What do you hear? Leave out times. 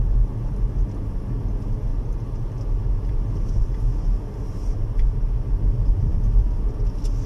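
Inside a moving car: steady low rumble of engine and road noise.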